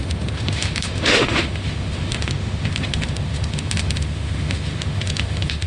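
Wood campfire of sticks burning with scattered crackles and pops: a sharp pop about half a second in and a louder one near the end, with a brief rushing hiss between them. A low steady rumble runs underneath.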